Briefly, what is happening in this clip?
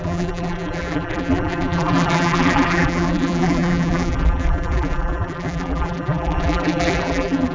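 City street traffic: cars driving past with a low engine hum.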